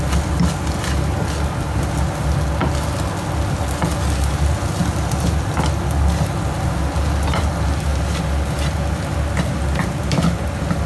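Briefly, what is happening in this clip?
Rice and beaten egg frying in a nonstick pan with a light sizzle, while a wooden spatula stirs and scrapes through it, with scattered clicks as it knocks the pan. A steady low hum runs underneath.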